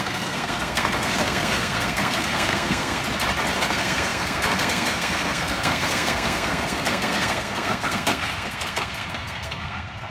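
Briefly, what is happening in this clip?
Diesel locomotive hauling a passenger express.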